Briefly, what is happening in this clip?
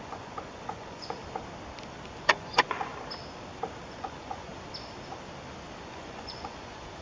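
Outdoor ambience.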